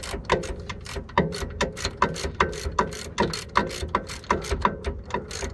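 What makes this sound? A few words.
ratchet wrench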